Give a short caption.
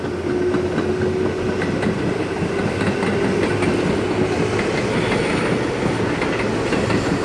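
Train moving slowly over points.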